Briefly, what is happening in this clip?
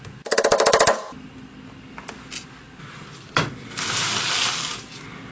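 Hand work on the metal case of a Sperry gyro amplifier unit that is stuck shut.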